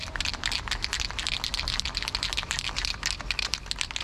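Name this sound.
spray paint can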